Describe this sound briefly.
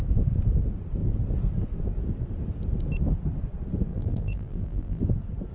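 Wind buffeting the microphone of a camera on a parasail rig in flight: a steady, gusting low rumble, with a few faint ticks.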